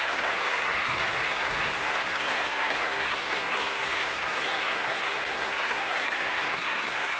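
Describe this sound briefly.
Audience applauding.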